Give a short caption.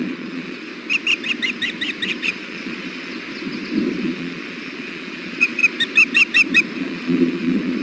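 Osprey calling in four bursts of short, sharp, high chirps, each burst a quick run of about six to nine notes. A steady low rumble runs underneath.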